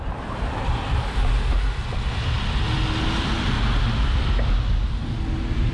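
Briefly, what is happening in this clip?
Wind buffeting the microphone of an action camera on a moving bicycle, with a steady low rumble from the ride.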